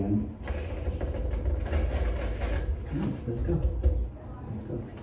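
A person's low voice making a few short murmured sounds, with scattered light clicks and scrapes of handling.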